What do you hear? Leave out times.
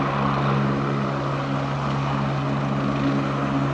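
Agusta A109E Power twin-turbine helicopter running on the ground with its rotor turning: a steady engine and rotor drone with several steady low tones, swelling a little in loudness now and then.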